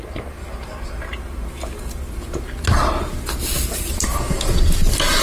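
Trading cards being flipped through by hand, with faint clicks and slides. About two and a half seconds in, louder rustling and crinkling start as a pack wrapper is torn open and its cards are pulled out.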